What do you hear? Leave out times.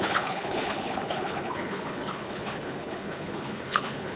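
Close-up chewing and biting of crisp green mango slices: scattered crunchy clicks.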